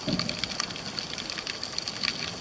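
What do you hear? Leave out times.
Underwater ambience picked up by a submerged camera.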